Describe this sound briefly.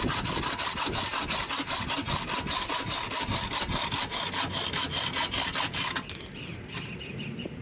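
Hand sawing through wood with a wooden-framed saw.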